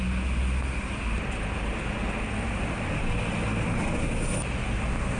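Steady background rumble and hiss, with a brief louder rustle about four and a half seconds in, as the booklet's pages are turned.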